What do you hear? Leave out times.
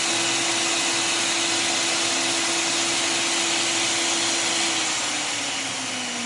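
Wolf Gourmet blender motor, with no jar fitted, running through its preset purée program.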